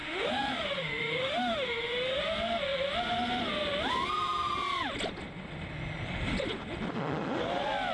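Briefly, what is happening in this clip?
FPV racing quadcopter's iFlight Xing-E 2207 brushless motors and propellers, heard from the onboard camera. They whine constantly, swooping up and down in pitch as the throttle changes, over a steady rush of wind.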